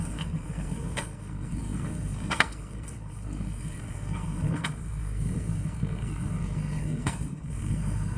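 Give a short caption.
Sany SY55C mini excavator's diesel engine running steadily as the machine works, with a few sharp knocks scattered through.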